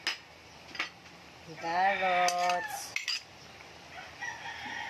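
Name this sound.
spoon and pan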